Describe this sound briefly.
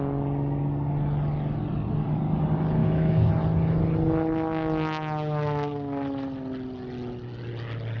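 Propeller engine of an MXS aerobatic plane droning in flight.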